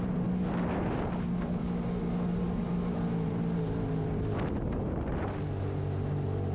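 Jet ski engine running steadily under way, its note dropping lower about five and a half seconds in, with wind on the microphone.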